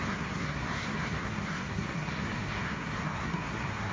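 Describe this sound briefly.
Navy Sea King helicopter running on the ground, its turbine engines and rotor making a loud, steady din.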